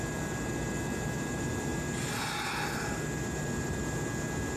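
Steady hum and hiss of a Kintetsu electric train standing at a station platform, with a steady high-pitched tone throughout. A hiss about two seconds in lasts roughly a second.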